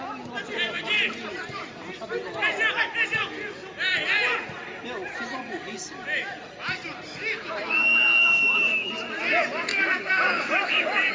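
Footballers shouting and calling to one another on the pitch, with a single whistle blast of about a second a little past the middle.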